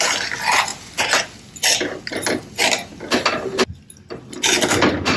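Metal spoon stirring a thick, wet curry in a steel kadai, scraping and clinking against the pan in irregular strokes, with a short pause and then a longer run of stirring near the end.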